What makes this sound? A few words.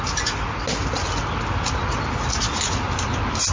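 spray can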